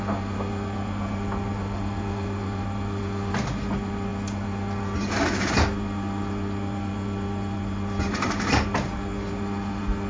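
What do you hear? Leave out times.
Brother industrial single-needle sewing machine stitching satin: its motor hums steadily.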